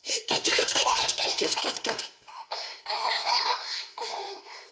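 Baby laughing hard in two long fits, the first louder than the second.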